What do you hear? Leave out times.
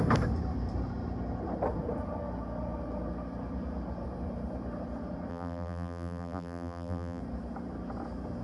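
Passenger train running along the track, heard from inside a carriage.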